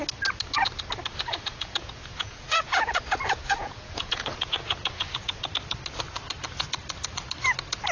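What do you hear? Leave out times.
English bulldog puppy whimpering in high, squeaky cries.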